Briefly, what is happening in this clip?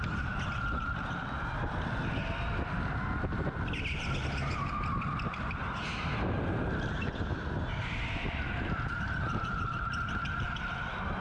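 OTL Storm electric go-kart at speed, its motor whining and the pitch rising and falling with speed through the laps, over a steady low rumble. Tyres squeal in bursts through the corners.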